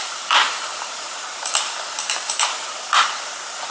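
Laptop trackpad clicks: several faint paired clicks and two sharper, louder ones, about half a second in and again just after three seconds, as answers are picked in a timed quiz.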